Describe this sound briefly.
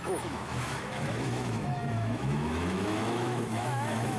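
Renault Clio rally car's engine revving hard, its pitch climbing through the gears and falling away again and again as it brakes and accelerates out of tight corners, with tyres skidding as the car slides.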